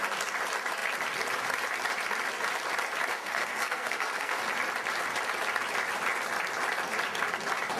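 Audience applause: dense, steady clapping.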